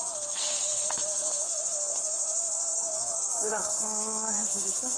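Steady high-pitched chorus of insects singing in the orchard trees. A wavering pitched tone runs under it through the first half, and a short call with held pitches sounds about four seconds in.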